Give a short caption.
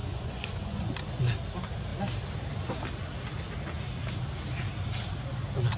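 Steady high-pitched insect chorus.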